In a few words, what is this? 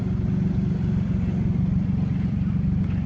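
boat engine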